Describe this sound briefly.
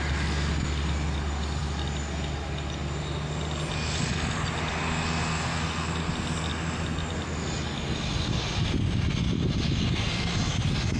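Cessna 208B Grand Caravan's single turboprop engine and propeller running at low power while the plane taxis, a steady low drone.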